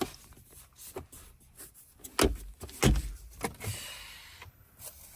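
Handling noises in a car's interior: a gloved hand working the centre console trim, several sharp clicks and thumps with the loudest about two and a half seconds in, then a brief rubbing slide.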